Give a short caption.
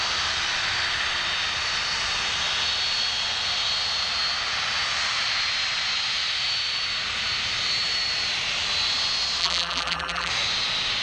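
Lockheed C-5M Super Galaxy's four General Electric CF6-80C2 (F138) turbofan engines running at taxi power as the aircraft turns slowly on the runway: a steady jet rush with a high fan whine.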